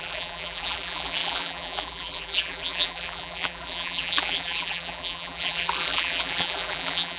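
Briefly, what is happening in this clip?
Hillside ambience: many short bird chirps over a steady, high insect trill, with now and then a brief rustle of leafy branches being handled.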